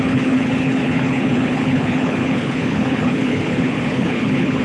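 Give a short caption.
WAG-9H electric locomotive standing with its auxiliary machinery running: a steady drone with a steady low hum, unchanging.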